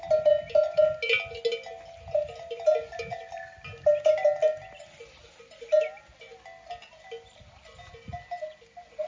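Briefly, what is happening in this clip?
Metal bells on browsing camels clinking irregularly, several bells at a few fixed pitches, in clusters as the animals move their heads and bodies while feeding.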